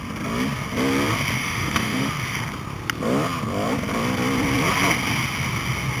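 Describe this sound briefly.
Dirt bike engine, heard from the rider's helmet camera, revving up and easing off again and again under a steady rush of wind noise.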